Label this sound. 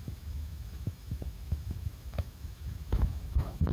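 thumps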